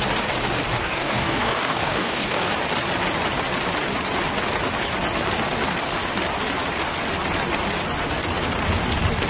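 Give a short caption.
Steady heavy rain.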